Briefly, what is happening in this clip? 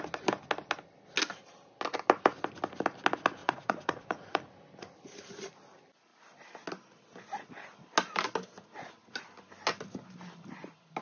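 Hand screwdriver turning screws into a wall to fix a cue rack.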